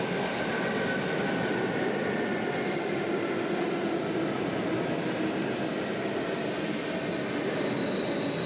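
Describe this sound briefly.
EP2D electric multiple unit arriving at a platform and rolling past as it brakes. Its running gear rumbles with a whine of several tones that falls steadily in pitch as the train slows.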